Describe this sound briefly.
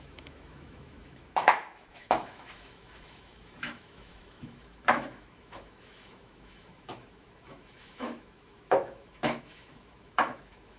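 Glass and ceramic ornaments, a vase, a perfume bottle and a candle jar among them, being picked up and set back down one after another on a nightstand top while it is dusted.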